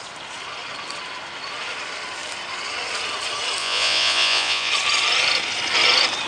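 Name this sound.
RC truck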